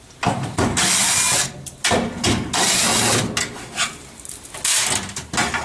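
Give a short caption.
Cordless drill/driver backing out screws from the sheet-metal inducer motor housing of a gas furnace.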